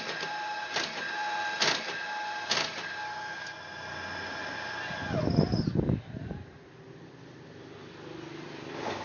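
An Epson 1390 printer converted into an invoice perforating machine, running: a steady motor whine with a sharp clack about once a second. About five and a half seconds in, the whine drops in pitch and dies away.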